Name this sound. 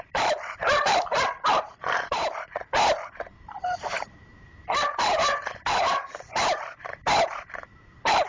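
dog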